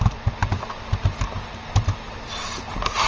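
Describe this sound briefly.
Computer keyboard typing: a quick run of key clicks with low thuds.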